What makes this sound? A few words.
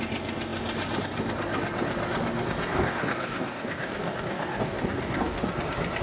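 diesel train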